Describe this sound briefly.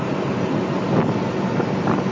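Steady engine hum with road and wind noise, heard from inside the cab of a large vehicle moving at highway speed.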